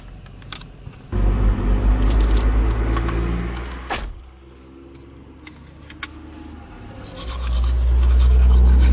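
Low vehicle engine rumble that comes in suddenly about a second in and fades out a few seconds later. It swells again near the end, louder, and then cuts off sharply.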